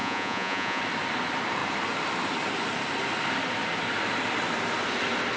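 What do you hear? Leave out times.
Steady urban traffic noise with faint steady tones running through it, and no distinct passing or impact sounds.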